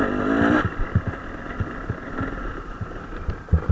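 Enduro dirt bike engine running on the throttle while riding over rough ground, strongest in the first second and then settling lower. Short low thumps and knocks from the bumpy track run through it, with two sharp ones near the end.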